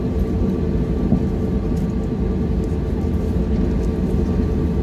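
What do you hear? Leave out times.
Airbus A320neo cabin noise heard from inside, over the wing: a steady low rumble of the CFM LEAP-1A engines and rushing airflow with faint steady tones.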